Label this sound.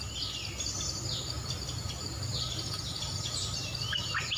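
bulbul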